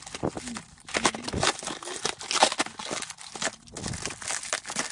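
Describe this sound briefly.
Cardboard shipping box and plastic packaging being pulled apart and handled.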